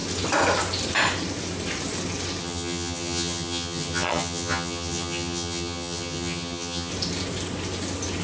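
A steady low hum and faint hiss, broken by four brief scuffs or taps: two in the first second and a half, two more about four seconds in.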